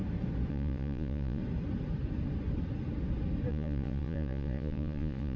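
Steady low rumble of a vehicle moving slowly along a dirt road, heard from inside the cab, with faint voices in the background.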